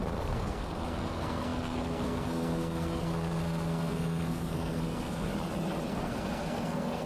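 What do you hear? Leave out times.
Helicopter lifting off close by: heavy low rotor thumping and the rush of rotor wash buffeting the microphone.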